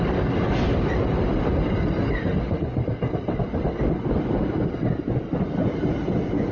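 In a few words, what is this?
train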